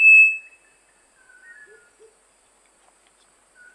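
Male three-wattled bellbird calling: one loud, clear bonk note lasting about half a second at the start, followed by a few faint, thin whistled notes.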